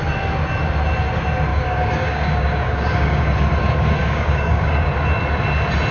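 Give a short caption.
Freight train rolling by with a steady low rumble.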